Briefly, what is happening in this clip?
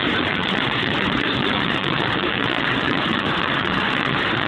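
Helicopter engine and rotor running: a loud, steady rushing drone with no let-up.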